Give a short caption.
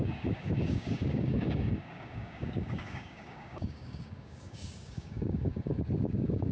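Superfast express train running through the station without stopping: a loud rush of wheels on rail.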